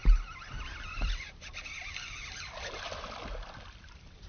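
A hooked largemouth bass thrashing and splashing at the water's surface beside a bass boat as it is played in on the line, with a couple of low thumps early on.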